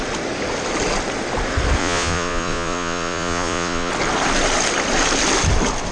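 Shallow creek water rushing and splashing around a wader's feet and a dip net as he kicks through the riffle rocks to drive darters into the net. The splashing swells louder about five seconds in, with a few dull bumps along the way.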